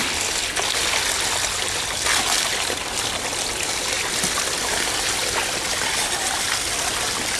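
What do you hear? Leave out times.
Water poured from a plastic bucket onto gravel at the head of a gold sluice and washing down its riffles: a steady trickling and running of water, with a few small clicks of gravel.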